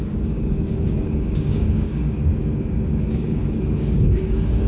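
GT8N tram running along the track: a steady low rumble with a faint steady whine and light scattered clicks.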